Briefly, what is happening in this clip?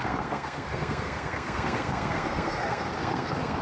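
Steady wind buffeting the phone's microphone on a moving two-wheeler, mixed with the hum of its engine and the surrounding highway traffic.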